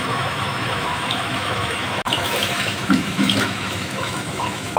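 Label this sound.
pouring liquid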